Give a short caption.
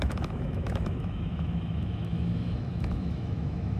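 City bus on the move: a steady low engine and road rumble that gets gradually louder, with a few sharp clicks or rattles.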